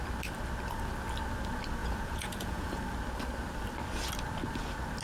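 Scattered light clicks and taps of a metal knife and fork on a paper plate, with some chewing, over a faint steady hum.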